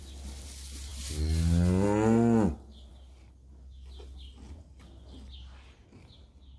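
A single long moo from cattle about a second in, rising in pitch and dropping as it ends, over a steady low hum.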